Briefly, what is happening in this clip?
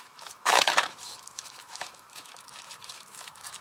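Tableware and food packaging being handled during a meal: scrapes, clicks and crinkling.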